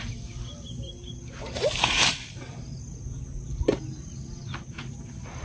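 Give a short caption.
Water from an outdoor tap gushing into a plastic basin where meat is being washed by hand.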